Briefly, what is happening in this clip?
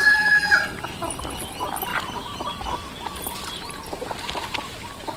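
A rooster crowing.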